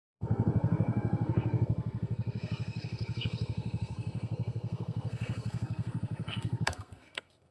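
A small engine running with a fast, even chug, cutting off suddenly about six and a half seconds in, with faint high chirps over it.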